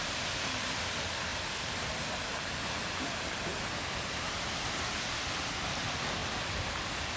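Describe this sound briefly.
Seljalandsfoss waterfall: the steady, unbroken rush of water plunging into its pool.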